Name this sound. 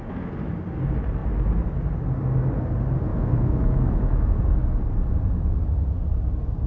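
drone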